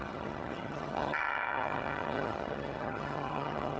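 Starting signal of a 100 m sprint: one sudden, harsh burst about one and a half seconds in, lasting about half a second, that starts the race.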